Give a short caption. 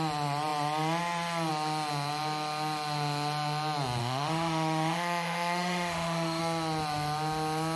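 Chainsaw running at high revs while cutting into the base of a standing pine trunk, its pitch sagging and recovering again and again as the chain bites into the wood.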